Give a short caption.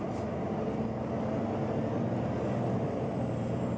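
Neoplan N 4416 Centroliner city bus heard from inside the cabin while driving.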